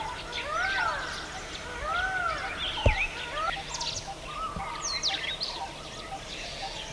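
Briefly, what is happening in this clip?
Wild birds calling.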